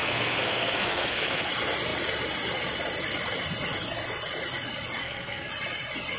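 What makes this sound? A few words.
steam tunnel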